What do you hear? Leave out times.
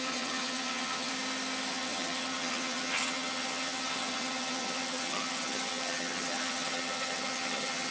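Forklift engine running steadily as the mast slowly lifts a platform, a constant hum with a few faint clicks.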